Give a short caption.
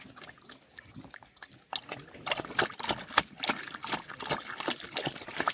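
Black pig eating wet slurry feed from a metal bowl.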